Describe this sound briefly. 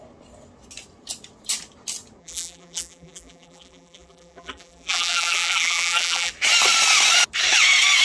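Pepper grinder grinding whole black peppercorns, a loud, gritty mechanical grind in several stretches with short breaks. Before it come a few light clicks and taps.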